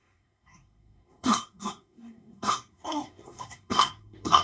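A woman coughing, a run of about seven short, sharp coughs starting about one and a half seconds in.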